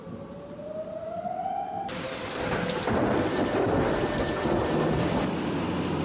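A tone rising slowly in pitch, then a dense rush of rain-like noise with rumbling that starts suddenly about one and a half seconds in and cuts off abruptly some three seconds later, leaving a low steady hum.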